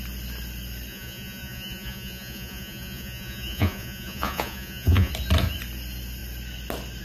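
Makeup items being handled: a few light clicks and knocks, bunched about four to seven seconds in, over a steady low hum.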